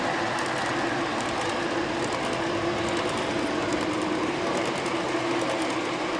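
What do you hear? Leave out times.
G-scale model freight cars rolling fast past on garden-railway track: a steady rush of wheels on the rails with fine, rapid clicking.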